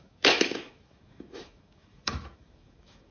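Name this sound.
taps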